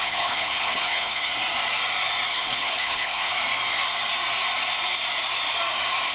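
HO scale model trains running on the layout's track, among them a freight headed by two steam locomotives: a steady mechanical running sound of motors and wheels on the rails.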